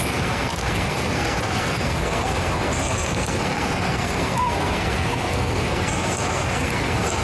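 Small handheld battery fan running steadily, blowing air onto campfire embers: a faint, even whir. A short faint chirp comes about four and a half seconds in.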